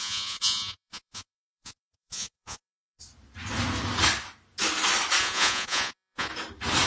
Doing stuff in the kitchen.